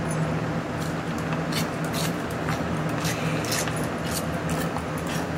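A dog licking water off bare skin and a spray bottle, a run of short wet licks roughly twice a second, over a steady low hum.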